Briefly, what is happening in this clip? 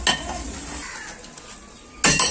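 Sledgehammer blows on red-hot steel on a small blacksmith's anvil.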